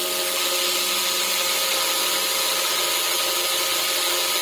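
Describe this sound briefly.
Pumpkin J-J1110 200 W jigsaw cutting through 62 mm thick pine at top speed on cutting-action setting 0, a steady motor whine and blade rasp, with the dust extractor on its dust port running along. On setting 0 the cut goes slowly through the thick board.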